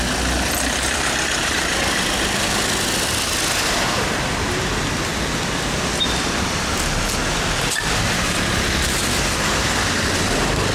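City street traffic: a steady rumble of cars and engines passing, with a few short clicks about six and a half to seven and a half seconds in.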